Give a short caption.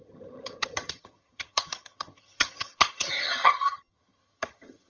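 A quick run of sharp clicks and taps.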